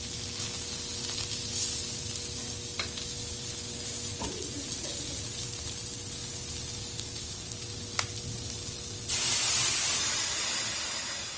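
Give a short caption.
Olive Wagyu fillet steak pieces sizzling on a teppanyaki steel griddle, with a few light clicks of knife and fork against the hot plate.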